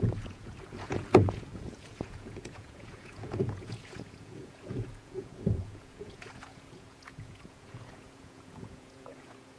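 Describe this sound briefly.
Water slapping and sloshing against a kayak's hull as it moves through chop.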